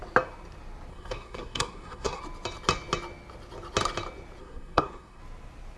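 A cup of oil poured into a stainless steel mixing bowl, with a handful of faint, irregular clinks and taps from the measuring cup against the bowl.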